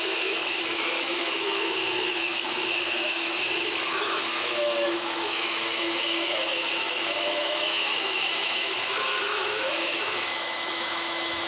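Motorized equine dental float running steadily with an even whine, filing down a horse's teeth.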